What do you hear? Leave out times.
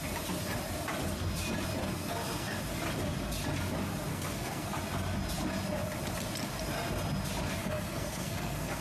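Aluminium hot-forging machine and its parts conveyor running: a loud, continuous mechanical hum and hiss, broken by frequent irregular sharp metallic clanks and clatter of forged parts.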